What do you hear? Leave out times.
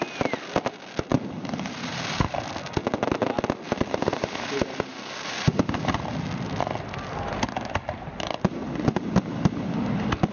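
Aerial firework shells bursting in rapid succession, heard from about a quarter mile away: many sharp bangs over a continuous dense crackle.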